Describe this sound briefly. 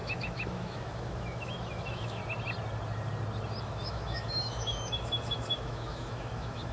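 Songbirds singing outdoors.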